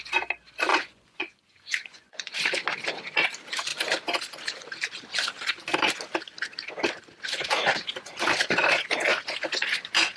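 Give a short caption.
Metal parts of a Barco BR-5 rammer being handled and worked loose by hand: scattered clinks, taps and scrapes.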